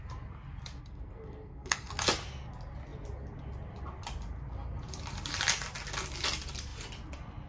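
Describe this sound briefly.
Toy packaging being handled and opened: scattered sharp clicks and taps.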